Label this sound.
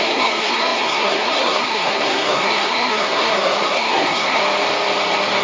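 blender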